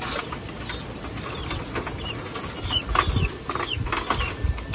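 Guinea fowl feeding: scattered sharp taps of beaks pecking at feed, with a few short, high chirps from the birds, busier in the second half.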